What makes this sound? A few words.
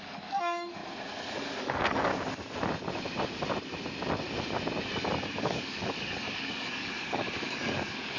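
freight train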